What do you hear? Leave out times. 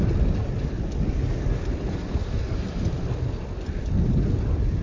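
Wind buffeting the microphone of a camera on a moving bicycle, over a steady low rumble from riding on pavement.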